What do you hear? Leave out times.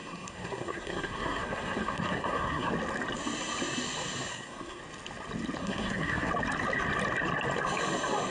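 Scuba diver breathing through a regulator underwater: a short hiss on each inhale.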